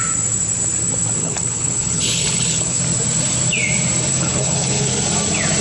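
A bird gives three short falling whistles, over a steady high insect drone and a low hum that grows louder.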